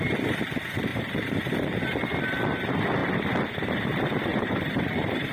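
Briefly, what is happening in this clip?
A loaded dump truck's diesel engine running in a steady rumble, with no clear revving.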